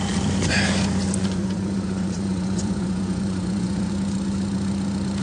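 VW ALH 1.9 TDI four-cylinder diesel idling steadily. This is the smooth idle after a shorted anti-shudder valve solenoid wire, the cause of its P3105 code and rough idle, was repaired.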